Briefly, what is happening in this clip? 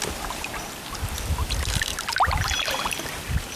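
Kayak paddle strokes in calm pond water.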